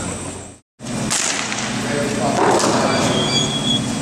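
A brief drop-out at an edit, then two sharp cracks about a second and a half apart over the steady hum of a large indoor arena.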